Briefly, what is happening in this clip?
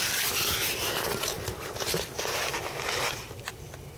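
Dry fallen leaves and twigs crunching and rustling underfoot.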